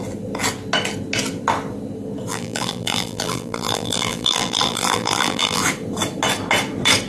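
Light clicks and taps of a plastic bowl knocking against the rim of a glass mixing bowl as gram flour is tipped out of it, growing quicker and louder from about three seconds in.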